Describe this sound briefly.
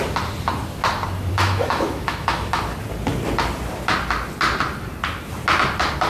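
Chalk tapping and scratching on a blackboard as formulas are written.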